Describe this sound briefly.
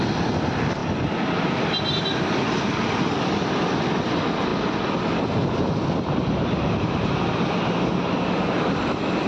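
Steady loud road and wind noise from travelling through city traffic in a moving vehicle, with a few short high-pitched beeps.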